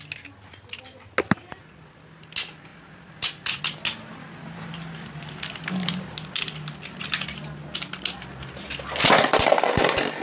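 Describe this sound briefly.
Plastic clicks and crackles of Beyblade parts being pulled from a clear plastic blister tray and snapped together.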